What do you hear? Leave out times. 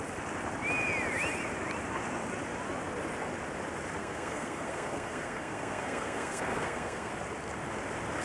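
Steady rushing noise of wind on the microphone and river water.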